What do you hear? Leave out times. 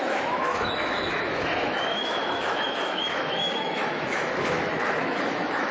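Audience applauding: many hands clapping steadily, with a few voices heard over it.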